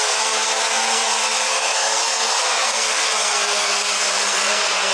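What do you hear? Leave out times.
Diesel 4x4 pickup truck engine held at full throttle while pulling a weight-transfer sled, a loud steady drone that holds one pitch throughout.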